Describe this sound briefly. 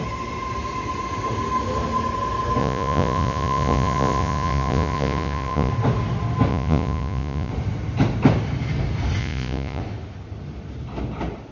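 Electric subway train pulling out of the platform: its traction motors whine, rising in pitch as it gathers speed, and the wheels click over rail joints in a quickening run.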